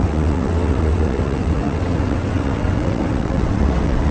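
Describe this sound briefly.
Trams and street traffic on a tram line.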